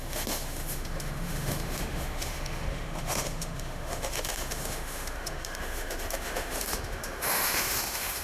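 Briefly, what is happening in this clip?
Woven plastic sack and plastic-wrapped pajama bundles rustling and crinkling as they are pulled out of a tightly packed bale.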